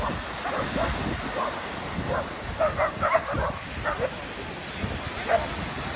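Dogs barking in short, scattered yaps, with a quick run of barks about halfway through, over a rough background of wind and surf.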